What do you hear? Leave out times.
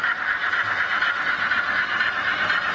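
Model railway trains running on the track.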